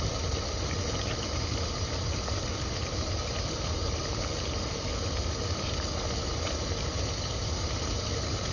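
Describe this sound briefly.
Tea kettle heating water toward the boil.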